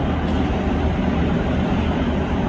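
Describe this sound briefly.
Steam locomotive No. 131, a GNR(I) Q class 4-4-0, standing at a station platform. It gives a steady rumbling hiss with a low hum that starts after a brief dropout and never breaks into a beat.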